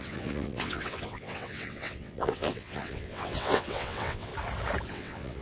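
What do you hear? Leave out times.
Shallow muddy water splashing and sloshing in irregular bursts as hands work through it and a large fish is put into a water-filled plastic crate.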